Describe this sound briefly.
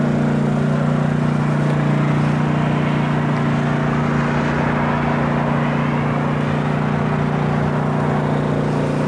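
An engine running steadily at idle, a low even hum that holds at one pitch.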